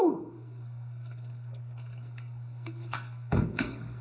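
A man's short, loud whoop right at the start, its pitch rising then falling, as the drink he has just downed hits him. A steady low hum runs underneath, and a few sharp knocks come near the end.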